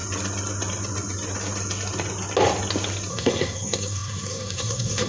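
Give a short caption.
Fish pieces in oily spiced masala sizzling and bubbling in a frying pan, a steady hiss with a few sharp clicks.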